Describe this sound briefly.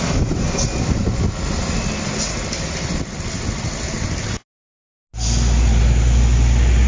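Heavy diesel truck engines labouring up a steep climb under loads of sugarcane, a low steady engine note that grows louder.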